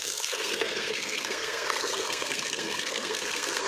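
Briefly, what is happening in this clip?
Stream of water splashing and spattering onto a water buffalo's hide and into the metal bucket it is drinking from.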